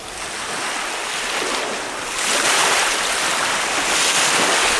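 Small waves washing onto a stony beach. The wash is faint at first, then swells twice.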